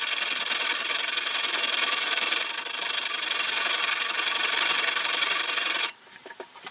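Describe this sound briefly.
Bench grinder running with a steady hum while a carbon-steel blade cut from a lawn mower blade is pressed to the wheel in repeated grinding passes.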